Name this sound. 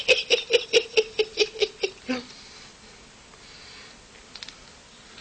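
laughter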